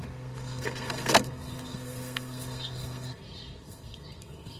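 Handling noise as a car's charging cable is lifted out of its trunk compartment: a few clicks and one thump, over a steady low hum that cuts off a little over two and a half seconds in. After that, quiet outdoor ambience with a short bird chirp.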